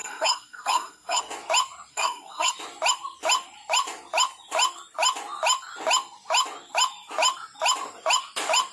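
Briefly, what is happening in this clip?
White-breasted waterhen calling.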